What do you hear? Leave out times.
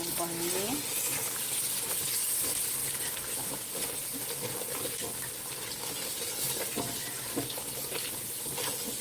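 Thick curry spice paste frying and bubbling in oil in a pot while a spatula stirs and scrapes through it. There are occasional knocks of the spatula against the pot.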